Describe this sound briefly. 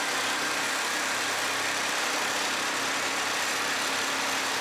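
Yamaha Grizzly 450 ATV's single-cylinder four-stroke engine running steadily, its pitch shifting slightly now and then.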